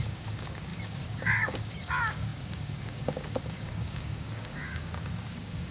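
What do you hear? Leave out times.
Birds calling: two pairs of harsh calls.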